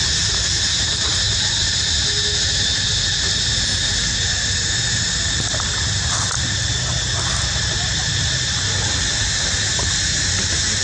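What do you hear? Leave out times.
A steady, high-pitched insect chorus that holds at one level without a break, over a low rumble.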